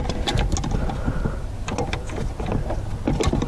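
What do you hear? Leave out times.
Scattered clicks and knocks of hands and channel-lock pliers working a hose clamp and rubber coolant hose onto a plastic coolant reservoir.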